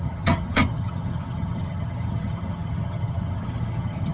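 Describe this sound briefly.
A steady low hum throughout.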